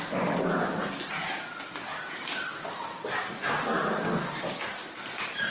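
A puppy and an adult dog play-fighting, with a string of short, soft whimpers and yips.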